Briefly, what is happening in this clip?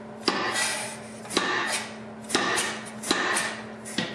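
KZ100 compressed-air power hammer, run as a treadle hammer, striking a hot steel bar on the anvil. A few blows come first.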